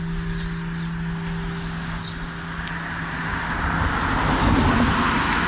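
Large bronze church bell, tuned to E (Mi3) and cast by De Poli in 1921, dying away after its last stroke, its low hum note the last to fade, about four seconds in. A rushing noise swells through the second half, and faint bird chirps come near the start.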